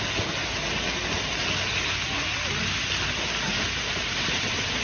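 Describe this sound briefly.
Steady hiss of a tall jet of water spraying upward and raining down on an elephant and the grass.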